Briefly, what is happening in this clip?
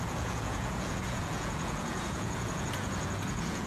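Steady city street ambience dominated by the low rumble of road traffic, without breaks or sudden events.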